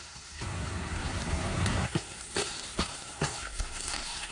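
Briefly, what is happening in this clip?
Wood fire crackling: a run of sharp irregular pops and snaps over a hiss.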